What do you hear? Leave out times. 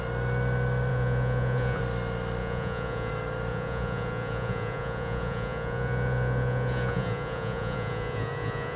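Parkside 140-watt bench disc sander running with a steady motor whine while an epoxy resin piece is pressed against its 180-grit disc.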